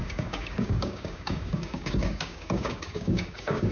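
A Black Russian Terrier's paws and claws knocking on wooden stairs as it climbs, an uneven run of taps and low thumps several times a second.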